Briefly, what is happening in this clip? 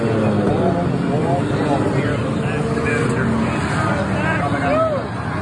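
A field of four- and six-cylinder enduro race cars running laps together, their engines rising and falling in pitch as they pass, over a steady crowd murmur.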